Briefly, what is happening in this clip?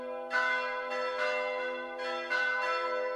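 Church bells pealing: a quick, even run of strikes that ring on into one another, starting abruptly.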